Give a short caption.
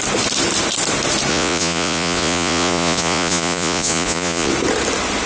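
Sheet of paper being folded and creased by hand on a wooden table.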